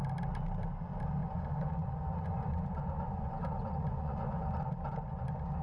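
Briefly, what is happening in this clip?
1950 Dodge pickup truck running at race speed, a steady low rumble of engine and road noise with many small rattles.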